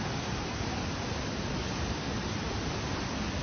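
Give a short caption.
Flood-swollen waterfall, a steady loud roar of rushing, churning water.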